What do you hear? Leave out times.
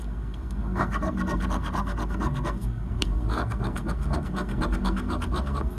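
A coin scratching the scratch-off coating from a paper scratch card.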